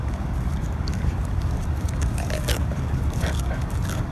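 Dog biting and chewing a whole raw mackerel, irregular wet bites and clicks of teeth, busiest in the middle.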